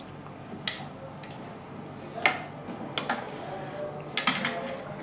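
Metal tongs and chopsticks clicking and clinking against a hot pot and bowls: a handful of separate sharp clicks over a low steady hum.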